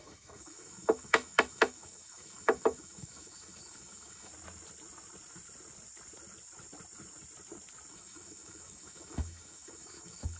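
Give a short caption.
Sharp knocking blows, single and in pairs.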